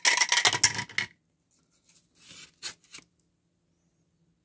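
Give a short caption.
Paper envelope being handled and torn at by hand.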